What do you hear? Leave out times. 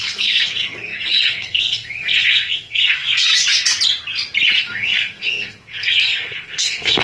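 Budgerigars chattering and warbling in a continuous busy stream of chirps and squawks, broken by short pauses.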